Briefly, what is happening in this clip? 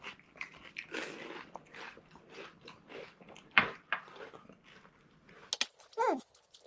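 People eating pani puri up close: the crisp fried semolina shells cracking and crunching.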